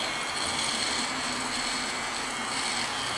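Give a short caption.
Cordless zero-gap T-blade hair trimmer running steadily as it is drawn over stubble on the jaw and neck, the blade cutting short hair.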